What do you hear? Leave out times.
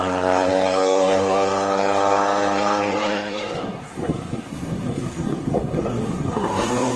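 Classic racing sidecar outfits' engines at full throttle.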